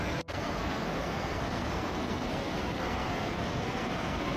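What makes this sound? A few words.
waterfall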